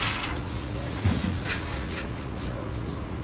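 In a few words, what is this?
carrom board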